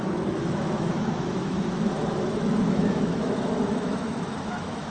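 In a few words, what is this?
voices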